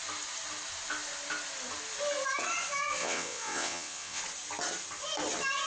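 Metal spoon scraping and knocking against a frying pan as mutton and egg fry is stirred, over a sizzle. The knocks come irregularly from about two and a half seconds in.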